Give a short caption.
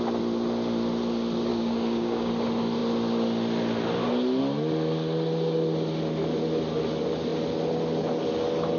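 Jet ski engine running under way, with water spray and wind noise over it. Its pitch sags slowly.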